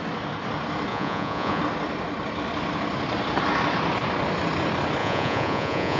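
Steady running noise of a moving road or rail vehicle, with a low, even hum under it.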